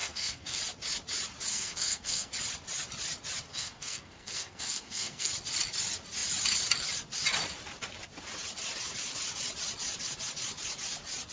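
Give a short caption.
Hand sanding a dark-stained wooden table frame's curved leg.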